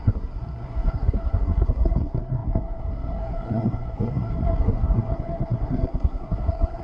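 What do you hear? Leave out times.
Wind buffeting the microphone on an Uberscoot 1000 W 36 V electric scooter cruising at about 20–22 mph, over a steady high whine from the scooter's electric motor holding top speed.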